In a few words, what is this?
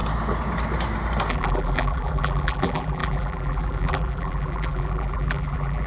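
diesel engine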